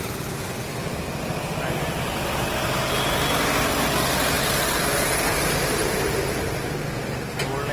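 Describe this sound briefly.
Busy road traffic: engines running as cars and trucks pass close by, with vehicle horns honking several times.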